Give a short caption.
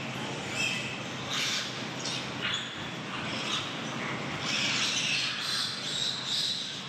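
A litter of piglets squealing and jostling as they suckle at a sow.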